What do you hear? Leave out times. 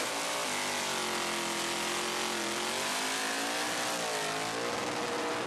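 V8 Ford Capri drag car doing a burnout: the engine held at high revs.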